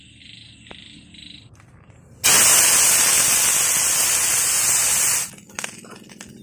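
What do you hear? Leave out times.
Metal spoon scraping and clinking in a steel wok as fried june beetles are stirred.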